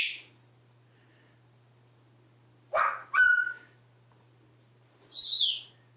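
Pet parrot making three separate calls: a sharp falling call at the start, a harsh, noisier call with a short tone after it about three seconds in, and a two-part whistle gliding downward near the end.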